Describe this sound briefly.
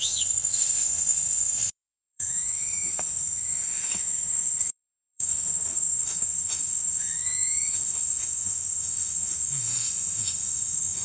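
Steady high-pitched drone of insects.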